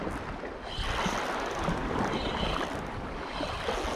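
Sea waves washing and sloshing against rocks with some wind, a steady noisy wash that swells about a second in.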